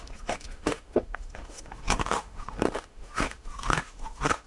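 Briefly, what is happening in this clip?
Close-up crunching of hard ice cubes coated in matcha powder being bitten and chewed, a dense run of sharp cracks going on continuously.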